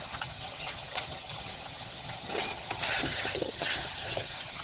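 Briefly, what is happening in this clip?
Mushrooms, carrots and green beans sizzling in a frying pan, with a steady hiss and short scrapes and clicks of a spatula being stirred through the pan.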